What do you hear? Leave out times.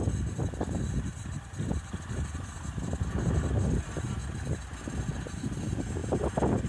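Small narrow-gauge diesel locomotive's engine running as it shunts along the track.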